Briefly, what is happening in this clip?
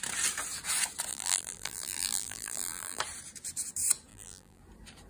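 Paper pages of an Amazon Basics notebook rustling as they are handled and turned by hand.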